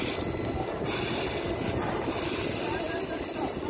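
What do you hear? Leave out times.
Steady, rushing mechanical noise with voices faintly in the background.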